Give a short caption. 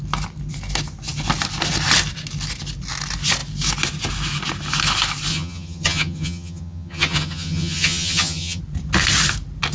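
A sheet of paper being folded by hand into a paper airplane: crisp rustles and crinkles as it is handled, with creases pressed and run flat with the fingers, coming in irregular short spurts. A faint steady low hum lies underneath.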